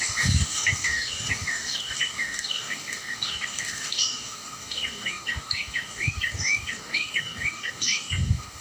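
A songbird singing a long run of short, sharply bending chirps, two or three a second and quicker in the middle, over a faint steady insect drone. A few low thumps come through, the loudest about half a second in.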